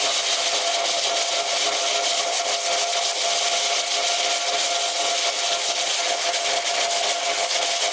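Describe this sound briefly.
Hazelnut thresher (patoz) running, its red suction hose drawing harvested hazelnuts out of the pile with a continuous dense rattle over a steady machine whine.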